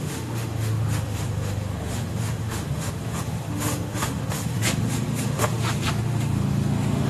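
Marker pen scratching on bare wood in a series of short, quick strokes, over a steady low hum that grows louder in the second half.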